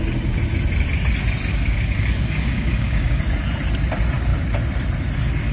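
Steady low rumble of a car's engine and tyres on the road, heard from inside the moving car.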